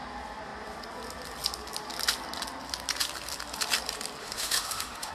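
Foil trading-card pack wrapper crinkling and crackling in a run of sharp bursts as it is handled and torn open by hand.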